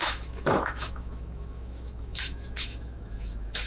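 A deck of oracle cards being shuffled by hand: several short papery swishes and slaps, the loudest right at the start.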